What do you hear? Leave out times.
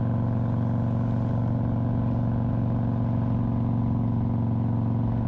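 2001 Harley-Davidson Road King's Twin Cam 88 V-twin engine running steadily under way.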